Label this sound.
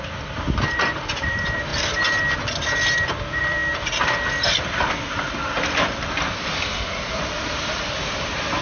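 dump truck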